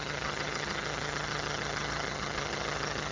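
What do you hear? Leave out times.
Kia 2.0 CRDi four-cylinder common-rail diesel engine idling steadily, freshly installed as a replacement engine.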